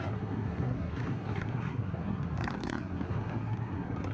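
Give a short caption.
Steady low vehicle-engine rumble with wind noise on the microphone.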